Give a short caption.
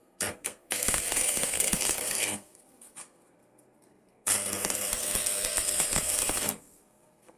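Electric arc welding.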